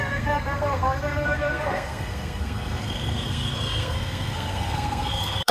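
Busy road traffic: a steady low rumble of engines from slow-moving cars, taxis and scooters, with voices of people nearby. It cuts off abruptly near the end.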